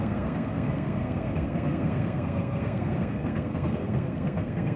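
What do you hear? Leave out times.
Freight train cars rolling past on jointed rail, a steady clickety-clack of wheels over the rails.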